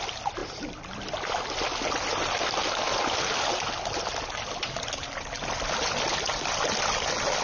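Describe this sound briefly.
A dense crowd of koi thrashing at the water surface in a feeding frenzy: continuous watery splashing with many small slaps and drips.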